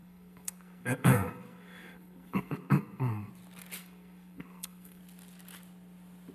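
Bible pages rustling and being handled at a pulpit microphone, in a few short irregular bursts with small clicks, over a steady low hum.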